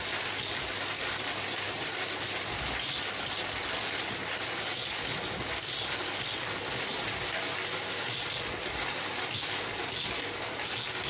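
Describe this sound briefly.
Vacuum cleaner running steadily with a constant motor hum, broken by irregular short, high crackles.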